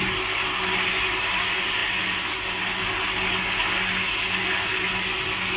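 Chicken pieces sizzling as they fry in oil in a wok, a steady hiss, under a low hum that pulses on and off about twice a second.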